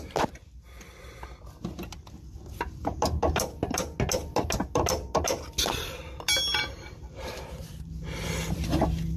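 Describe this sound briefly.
Hammer striking a steel pry bar wedged into the old transaxle axle seal, to drive it in and pry the seal out.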